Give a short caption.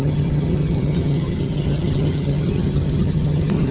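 Steady low rumble of a jet airliner's cabin while it taxis, its engines and air system running, with a steady droning hum.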